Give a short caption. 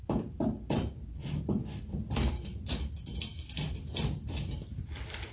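Small clicks and taps of a screw and tools being handled against a metal air-return grille.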